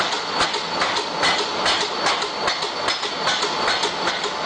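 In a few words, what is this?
forging hammer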